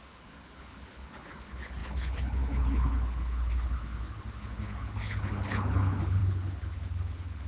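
Pencil shading on drawing paper: scratchy back-and-forth strokes that start about one and a half seconds in and keep going, with a few sharper scratches along the way.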